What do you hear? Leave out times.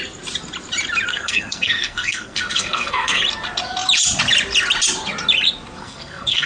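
Budgerigars chattering.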